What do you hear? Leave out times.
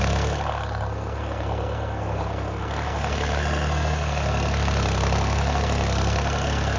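Diesel engine of a New Holland 6510 tractor running steadily while it pulls a field implement through soil, heard close up from the operator's seat as a continuous deep drone.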